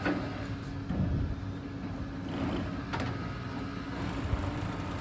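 HCW S-CT350 automatic curtain pinch pleating machine running with a steady mechanical hum, with two sharp clicks, one near the start and one about three seconds in.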